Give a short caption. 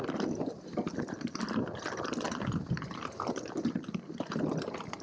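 Mountain bike rolling fast down a dirt forest singletrack: knobby tyres crunching over dirt and roots, with the bike's chain and frame rattling over the bumps.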